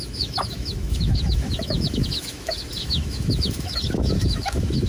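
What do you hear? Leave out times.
Baby chicks peeping rapidly and constantly.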